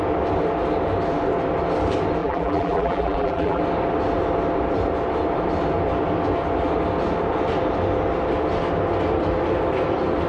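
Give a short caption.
Steady machinery drone of spray-finishing shop equipment running, with several held hum tones over a dense rumble.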